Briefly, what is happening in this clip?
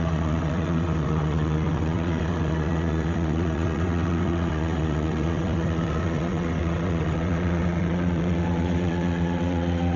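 Kubota combine harvester's diesel engine running steadily.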